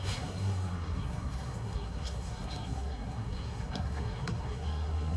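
Chickens clucking, with a louder call near the end, over a steady low rumble.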